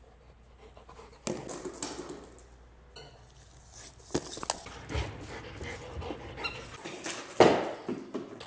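A golden retriever panting as it noses at a K9 Cruiser sliding dog toy, the toy's hard plastic shell knocking and scraping on the floor in several sudden clatters, the loudest near the end.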